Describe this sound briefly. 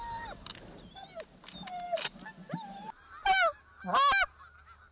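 Canada geese honking.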